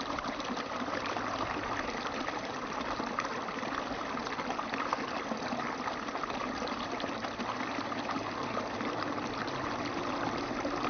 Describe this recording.
In the farmland, Sound water, Very hot weather, Zoom H2n MS+XY